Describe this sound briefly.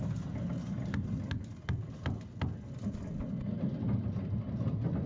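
Boat's Detroit Diesel Series 60 inline-six diesel engine running steadily as a low drone.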